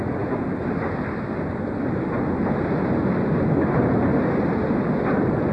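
Steady rushing, rumbling noise of a rotary drill rig boring a rock socket for a pile, with its flushing water pouring out of the steel pile casing.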